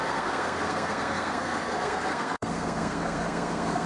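Zetor 7245 tractor's four-cylinder diesel engine running steadily shortly after a cold start, having stood for about six weeks. The sound cuts out for an instant about two-thirds of the way through, then the engine carries on.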